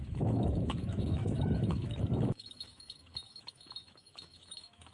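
Horses' hooves clip-clopping at a walk on a paved lane. For the first couple of seconds a loud, muffled rush of noise covers them. It cuts off suddenly, leaving fainter, irregular hoof clicks.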